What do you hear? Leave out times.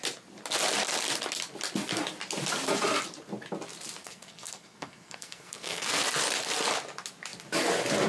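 Plastic bags of Lego pieces crinkling and rustling as they are handled and piled together, in irregular bursts with short pauses between them.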